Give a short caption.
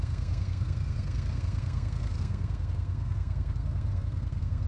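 Can-Am Outlander 1000 XMR ATV's V-twin engine idling steadily with the machine stopped, a constant low rumble with no revving.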